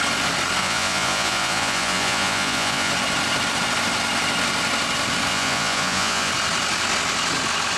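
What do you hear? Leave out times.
Case 580 Super L backhoe's Case 4-390 four-cylinder diesel engine idling steadily.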